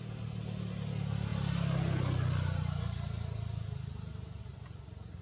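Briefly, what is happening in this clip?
A motor vehicle passing by.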